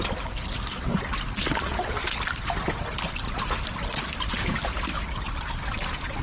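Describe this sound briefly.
Wading through a shallow, running brook: irregular splashes and sloshes from steps in the water over the steady trickle of the stream.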